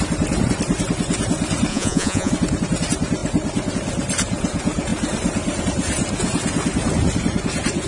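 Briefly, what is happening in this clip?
Outrigger boat's engine running steadily with a fast, even pulse, over water splashing along the hull.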